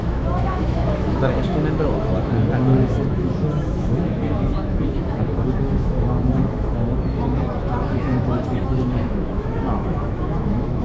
Pernerova ulice, cleaning
city cleaners and sudden quarell of roma citisens.